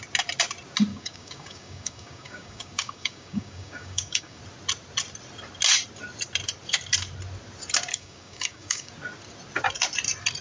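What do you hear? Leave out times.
Irregular small clicks and taps of hard plastic toy-train parts being handled and fitted together.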